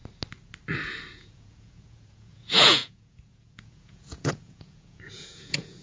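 A man's breath sounds close to the phone microphone: a breath about half a second in, a loud, sharp burst of breath about two and a half seconds in, and another breath near the end, with a few light clicks between.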